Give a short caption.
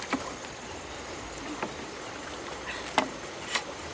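Water sloshing with a few light knocks.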